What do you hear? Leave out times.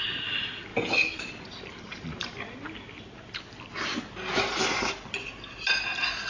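A metal fork clinks and scrapes against a bowl as the last of a spaghetti bolognese is scraped up.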